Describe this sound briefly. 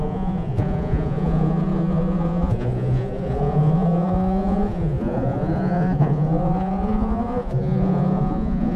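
Honda 650 inline-four sportbike accelerating hard through the gears. The engine note rises, drops sharply at each of about five upshifts.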